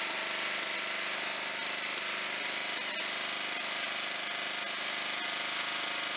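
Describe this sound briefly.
1995 Briggs & Stratton 12 HP Power Built engine on a Snapper rear-engine rider mower running steadily.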